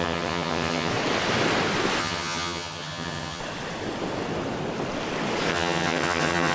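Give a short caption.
Gentle sea waves breaking on a sandy, rocky beach and washing up the shore.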